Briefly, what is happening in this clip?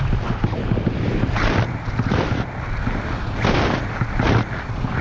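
Mountain bike riding fast over a rough trail: tyres rolling and crunching over the ground, with frequent sharp clicks, knocks and rattles from the bike. Heavy wind buffets the microphone, giving a steady low rumble.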